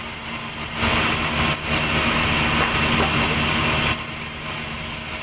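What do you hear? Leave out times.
Large vertical band saw cutting timber. A high-pitched cutting sound with the blade in the wood alternates with a quieter sound of the blade running free.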